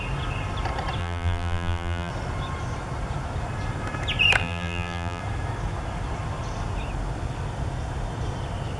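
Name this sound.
bulbul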